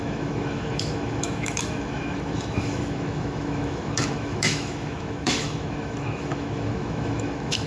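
Metal fork and spoon clinking and scraping against a plate of rice, a scattering of short sharp clicks with the loudest a little past halfway, over a steady low hum.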